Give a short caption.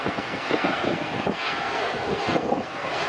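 Embraer E195 jet airliner on final approach, gear down, its two turbofan engines giving a steady rushing jet noise with a faint whine.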